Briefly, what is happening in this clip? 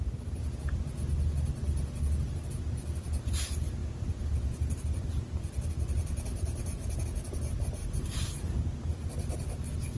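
Colored pencil shading on paper: a faint, soft scratching of the pencil lead, with a few slightly louder strokes, over a low steady hum.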